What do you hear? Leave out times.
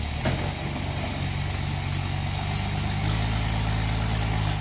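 Toyota forklift's engine running close by, its pitch rising and falling as it works.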